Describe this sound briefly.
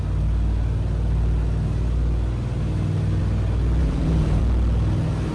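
Twin LS V8 inboard engines of a cruiser yacht being throttled up, revs climbing from about 2100 to 2300 rpm.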